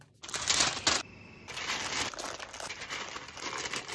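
Paper and plastic packaging crinkling and rustling as orders are packed by hand: a loud burst of rustling about half a second in, then steadier crinkling.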